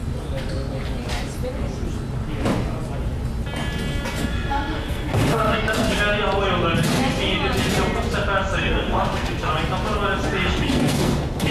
Istanbul Ataturk International Airport, security check at gate 213
Atatürk Havaalanı, Bakırköy/Istanbul Province, Turkey, 13 October